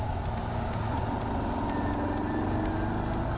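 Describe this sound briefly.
GPX Legend Gentleman 200 motorcycle's single-cylinder engine running under way.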